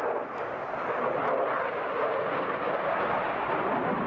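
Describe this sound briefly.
Eurofighter Typhoon's twin Eurojet EJ200 turbofans: continuous jet noise from the fighter in flight overhead.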